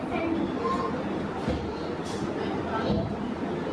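Steady, loud rushing whir of a small electric fan running close to the microphone.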